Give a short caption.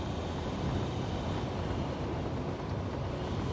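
Steady engine and road noise inside the cab of a moving truck, a dense rumble with no distinct events.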